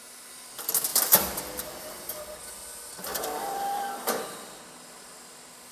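Sheet-metal roll forming machine running as a steel panel feeds through its rollers, with a steady hum and two bursts of metallic clattering and banging, about a second in and again about three and a half seconds in.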